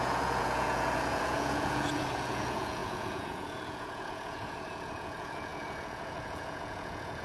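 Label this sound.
tractor engine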